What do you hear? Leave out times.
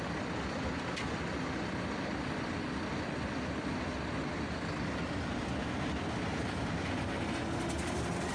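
Landini Vision 105 tractor's diesel engine running steadily while towing an İrtem 1200 fertilizer spreader.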